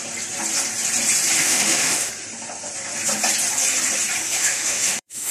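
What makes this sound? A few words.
water tap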